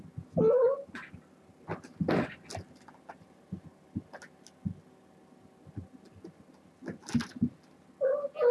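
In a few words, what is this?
cat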